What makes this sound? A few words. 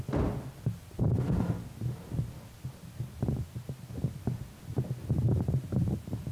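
microphone stand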